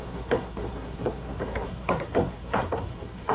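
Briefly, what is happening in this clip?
Hand work on a metal shelf bracket against the wall.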